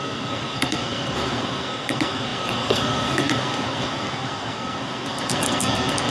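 Several quick clicks, mostly in pairs, then a rapid run of computer keyboard typing near the end, over a faint steady high-pitched tone.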